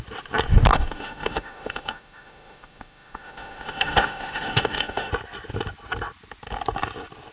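Handling noise from a hand-mounted action camera being knocked and dragged through grass: a loud thump about a second in, then scraping and rustling, with two sharp knocks about four and five seconds in.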